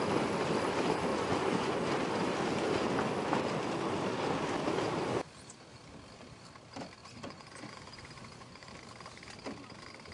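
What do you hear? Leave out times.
Steady rushing noise of wind and water on the deck of a racing sailboat under way. It drops suddenly to a much quieter sea-and-wind background, with a few faint knocks and clicks from winch work.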